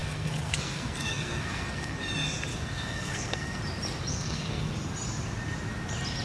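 Outdoor forest background: an even faint hiss with a thin steady tone, and short high chirping calls every second or two.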